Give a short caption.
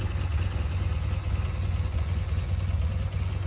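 The SMC Quadzilla CBT-250 quad's 250 cc engine is idling steadily with a low, even running note.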